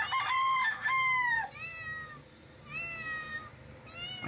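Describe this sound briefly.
Kittens meowing over and over, short rise-and-fall calls.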